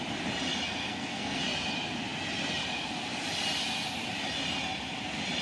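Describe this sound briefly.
TGV Duplex high-speed train passing close at speed.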